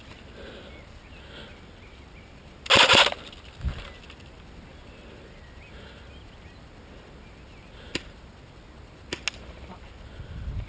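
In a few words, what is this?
airsoft gun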